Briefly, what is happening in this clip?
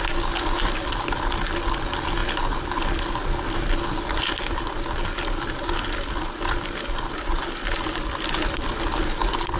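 Electric mountain bike riding along a gravel forest road: steady tyre noise with frequent clicks and rattles.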